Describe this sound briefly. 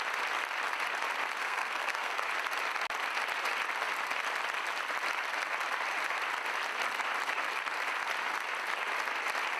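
Audience applauding steadily without a break.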